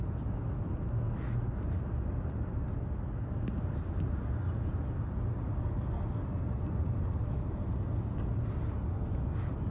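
Steady low rumble of a high-speed train running at speed, heard inside the passenger cabin. There are two faint clicks about three and a half seconds in.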